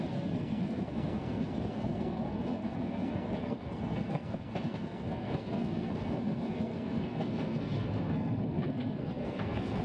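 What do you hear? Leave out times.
Passenger train coach running at speed, its steel wheels clicking rhythmically over the rail joints under a steady rolling rumble.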